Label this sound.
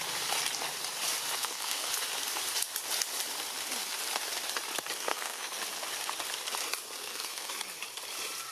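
ambient noise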